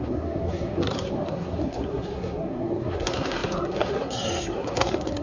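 Steady low background hum with a few brief rustles and light knocks as plastic fish bags are handled and lifted out of a shipping box.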